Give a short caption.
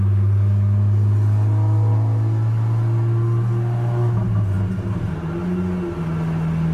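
Porsche 718 Cayman GT4 4.0's naturally aspirated flat-six, on a straight-through JCR Inconel and titanium race exhaust with no silencer, running on a chassis dyno. It holds low, fairly steady revs with a few small changes in pitch.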